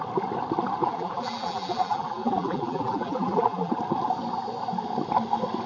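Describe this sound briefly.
Scuba diver breathing through a regulator underwater.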